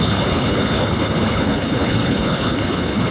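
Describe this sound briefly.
Korail commuter electric multiple unit passing close by: a steady rumble of wheels running over the rails, with a steady high whine above it.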